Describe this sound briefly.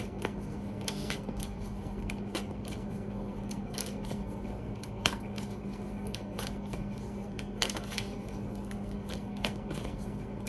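A deck of tarot cards being shuffled by hand, a run of irregular short clicks and snaps as the cards slide and strike one another, over a steady background hum.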